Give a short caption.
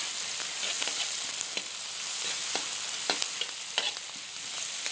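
Sliced onions sizzling in hot oil in a metal wok. A slotted metal spatula stirs them and scrapes and clicks against the pan again and again.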